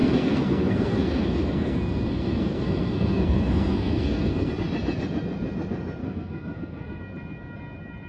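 Freight cars rolling past over a road crossing with their wheels clattering. The sound fades away from about five and a half seconds in as the end of the train goes by. A level-crossing warning bell rings steadily throughout and comes through more clearly once the train has passed.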